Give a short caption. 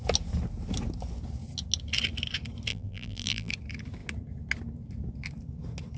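Plastic candy wrappers and packaging being handled: irregular crinkling, rustling and crackling.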